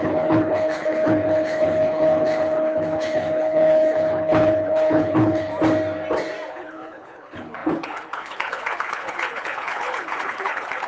เชียงใหม่, Thailand (Khong dance dinner) - เชียงใหม่, Thailand (Khong dance dinner) 3
Khong dance dinner in Old culture center, Chiang Mai; 26, Jan, 2010 (Sword dance)